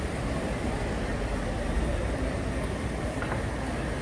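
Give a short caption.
Steady city-street ambience: a continuous low rumble of traffic with no distinct event standing out.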